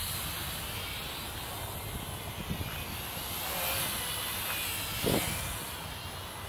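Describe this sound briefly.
JJRC H8C toy quadcopter's geared motors and propellers whirring in flight, the pitch of the buzz sweeping up and down as it moves about; its motor gears run on freshly fitted ball bearings.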